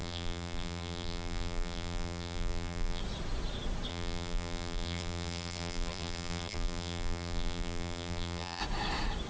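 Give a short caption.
Steady rain ambience, an even rush heaviest in the low end.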